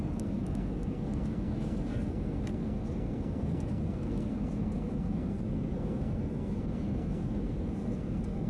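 Airbus A320 cabin noise: a loud, steady rush of airflow and engine rumble, with an even low hum underneath.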